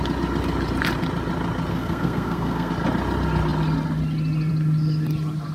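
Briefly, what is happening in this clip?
A motor vehicle's engine running steadily at low revs, first a low hum.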